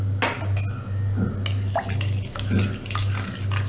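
A spoon clinks twice against a glass bowl, then stirs curd and spices with quick scraping strokes against the glass, under a low pulsing hum.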